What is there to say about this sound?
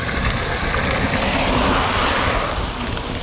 Sound effects > Vehicles
Car 2025-11-02 klo 13.27.55
Sound recording of a car passing by in windy conditions. Recording done next to Hervannan valtaväylä, Hervanta, Finland. Sound recorded with OnePlus 13 phone. Sound was recorded to be used as data for a binary sound classifier (classifying between a tram and a car).
Car, Field-recording, Finland